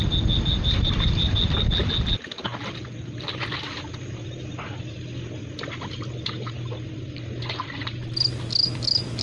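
A cricket chirping loudly and evenly, about three chirps a second, starting near the end. Before it, in a quieter stretch, clothes are scrubbed by hand in a basin of soapy water, with faint splashes and wet clicks. At the start, a fast high pulsing over a low rumble cuts off suddenly.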